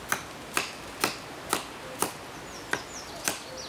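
Batoning wood: a wooden baton strikes the spine of a bushcraft knife to drive the blade down through a small piece of wood. Nine sharp knocks, about two a second.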